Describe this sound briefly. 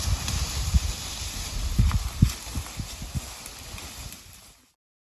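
Footsteps crunching through dry fallen leaves on a forest floor.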